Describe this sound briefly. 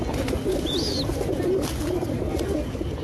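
A flock of racing pigeons cooing, many low coos overlapping without a break. A few short, high chirps come through now and then.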